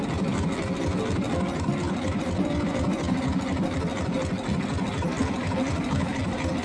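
A small shrimp-trawling boat's engine running steadily, with a rapid, even beat.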